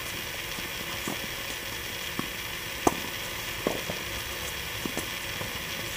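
Tennis balls struck by rackets and bouncing on a hard court during a doubles rally: faint, sharp pops a second or so apart, the loudest about three seconds in, over a steady hiss.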